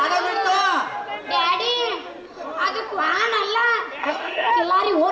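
Speech only: actors' spoken stage dialogue through microphones.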